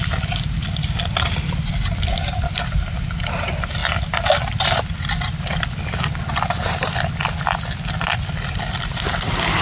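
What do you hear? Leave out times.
Hands digging and scraping through dry grass and crumbly soil.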